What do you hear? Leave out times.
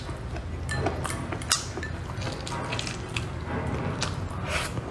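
Eating utensils clicking and clinking against dishware, with many short crisp clicks, as food is picked up and eaten close to the microphone.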